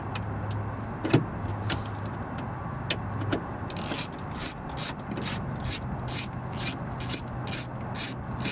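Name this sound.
ratcheting screwdriver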